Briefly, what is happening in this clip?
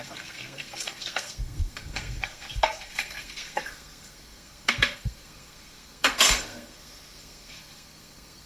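A spoon clinking and scraping in a plastic mixing bowl of salt water.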